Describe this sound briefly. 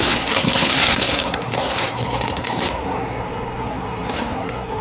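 Tissue paper rustling and crinkling in three bursts as it is pulled back from a sneaker in its shoebox, with a few light knocks from handling the cardboard box.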